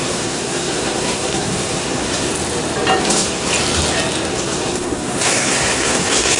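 Steak sizzling in a hot cast-iron skillet, a steady crackling spatter, with a few clicks of a spatula against the pan a few seconds in. About five and a half seconds in the sizzle suddenly grows louder and brighter as the steak is turned over onto the hot pan.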